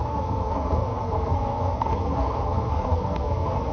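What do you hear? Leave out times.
Steady wind rumble on a bike-mounted action camera's microphone.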